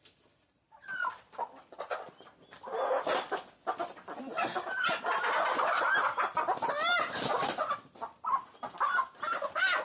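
Hybrid chickens squawking and cackling loudly as they are grabbed and handled, a burst of repeated short rising squawks starting about a second in and easing off near the end.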